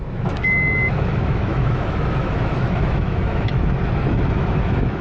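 Steady rushing noise inside a running car's cabin. The car's warning chime beeps once, for about half a second, near the start.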